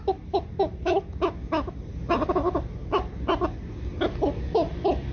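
White bearded silkie rooster giving a rapid series of short, pitched clucks, about three to four a second in runs. These are food calls: the rooster is announcing that he has found something.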